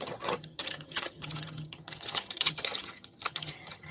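Thin plastic packaging on a boxed figure crinkling as it is handled, a run of quick irregular crackles.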